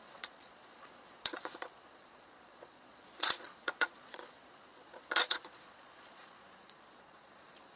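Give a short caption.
Hand-handling noise from small wooden parts and a wooden box: a scattering of sharp clicks and knocks.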